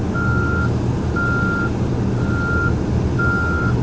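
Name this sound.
backup alarm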